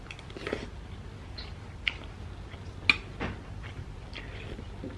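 Eating sounds: a metal spoon clicking and scraping against a ceramic bowl now and then, with soft chewing. The sharpest click comes about three seconds in.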